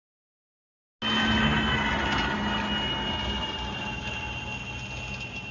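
Silence for just over a second, then the steady high whine of a radio-controlled F7F Tigercat twin-engine scale model's motors running while it sits on the ground, easing slightly in level toward the end.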